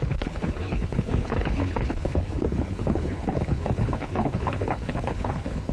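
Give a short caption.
Horses galloping over rocky ground, a fast, irregular clatter of hoofbeats over the hiss and rumble of an old film soundtrack.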